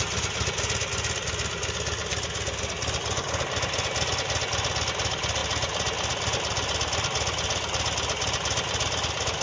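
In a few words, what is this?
motorcycle engine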